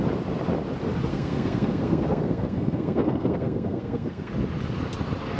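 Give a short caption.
Wind buffeting the microphone, mixed with road traffic, as a steady noise.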